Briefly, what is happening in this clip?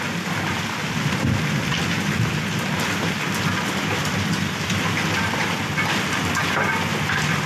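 Steady rain falling on a wet, muddy dirt yard.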